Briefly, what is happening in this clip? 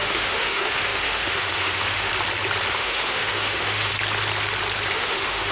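Small shallow stream flowing steadily over rocks, water splashing and trickling through a little cascade between stones.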